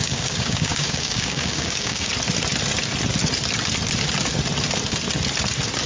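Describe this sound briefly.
Wood fire burning, with dense irregular crackling and popping over a low steady rumble of the flames.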